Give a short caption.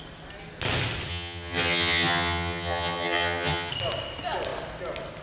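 Volleyballs being hit and dug in a gym.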